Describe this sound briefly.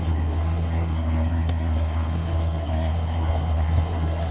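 Diesel engine of a steam-outline miniature railway locomotive idling, a steady low hum.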